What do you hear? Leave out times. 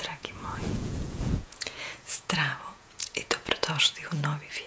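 Close-miked soft whispering by a woman.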